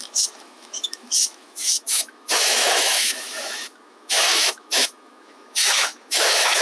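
Aerosol can of matte clear finish spraying in a series of short hissing bursts, with two longer passes of about a second or more, one near the middle and one near the end.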